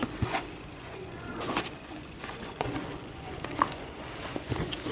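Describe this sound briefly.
Shrink-wrapped cardboard toy boxes handled by hand in an open cardboard carton: irregular rustling, crinkling and light knocks of packaging.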